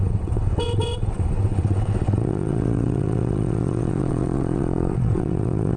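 Motorcycle engine running under way, with a short vehicle-horn honk about a second in.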